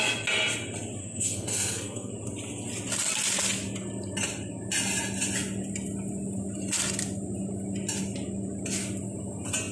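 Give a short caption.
A metal spatula scraping and clacking on a large flat metal griddle as pieces of mutabak bread are turned and shifted, in scattered strokes.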